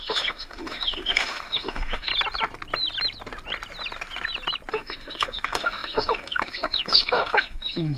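Young chickens peeping in many short, high chirps, one after another, with rustling and light knocks from a woven bamboo basket being handled.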